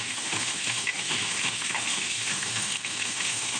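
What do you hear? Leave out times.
Kitchen tap running steadily into a plastic bowl of minced mutton in a steel sink, the water splashing as hands rinse and work the meat.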